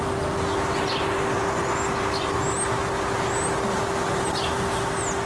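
A steady mechanical hum with a constant low tone under an even wash of traffic-type noise. Small birds chirp briefly several times over it.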